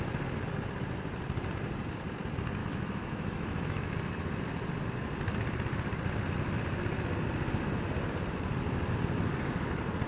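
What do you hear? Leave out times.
Small go-kart engines running at low speed, several karts at once, with a steady even drone.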